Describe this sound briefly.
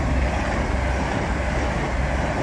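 Passenger trains at a station platform.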